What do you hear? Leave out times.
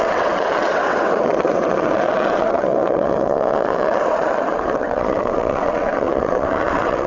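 Skateboard wheels rolling over cracked asphalt, a steady rolling noise with no break.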